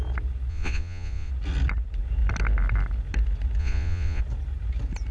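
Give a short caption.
Old Range Rover driving over rough off-road ground: a steady low rumble from the vehicle.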